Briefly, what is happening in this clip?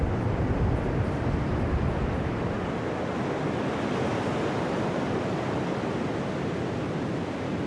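Steady sound of sea surf and wind.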